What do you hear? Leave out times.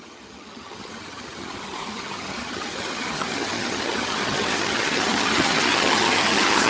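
Small spring-fed waterfall: water cascading over mossy rocks, a steady rush and splash that grows steadily louder.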